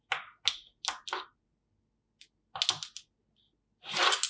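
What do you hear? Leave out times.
Small magnetic balls clicking and snapping together in short, irregular bursts.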